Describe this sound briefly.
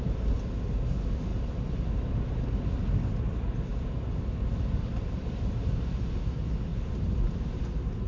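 Steady car cabin noise: engine and tyres rumbling on a wet road while driving.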